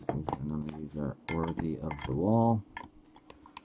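Hard clear plastic card holders clicking and clacking against each other as they are handled. A voice sounds in several short wordless stretches over the first three seconds, loudest near the end of the third second.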